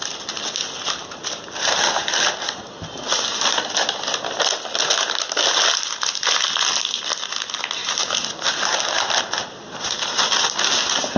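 Old newspaper being scrunched by hand into balls around lemons: an irregular crackling paper rustle, with brief lulls just after the start and about nine and a half seconds in.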